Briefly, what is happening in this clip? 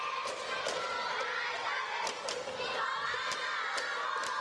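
Many young voices shouting and chanting cheers together at a school volleyball match, cut through by sharp, irregular percussive beats.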